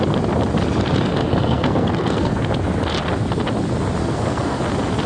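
Steady rushing wind buffeting the microphone held out of a moving car's window, over the car's road noise.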